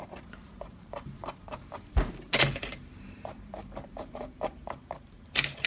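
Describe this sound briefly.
Cotton swab dabbing alcohol ink onto the painting surface: runs of light, quick taps, broken by a handful of louder knocks.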